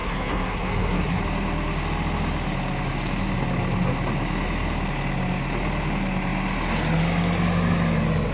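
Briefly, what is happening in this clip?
Escorts Digmax backhoe loader's diesel engine running under hydraulic load while the backhoe digs, its pitch and level shifting as the arm works.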